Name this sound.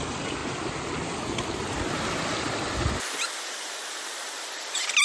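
stream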